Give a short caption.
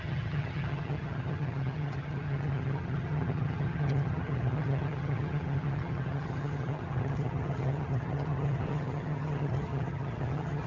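Steady road and engine rumble inside a moving car's cabin at highway speed, with tyre hiss from wet pavement.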